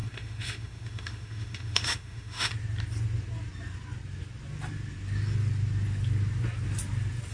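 A few light clicks and taps as a bottle is handled at the table close to the microphone, over a steady low hum that gets louder about five seconds in.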